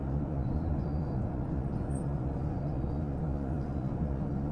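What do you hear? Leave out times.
Cabin noise inside an N700-series Shinkansen passenger car pulling into a station: a steady low rumble with a faint steady hum.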